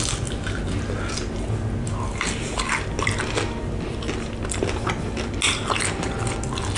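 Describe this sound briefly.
Close-miked mouth sounds of a person biting and chewing leftover Wingstop chicken wings.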